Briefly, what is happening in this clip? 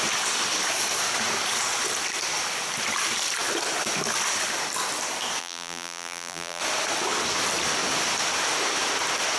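Seawater lapping and splashing inside a sea cave, with irregular splashes from a sea kayak's paddle strokes.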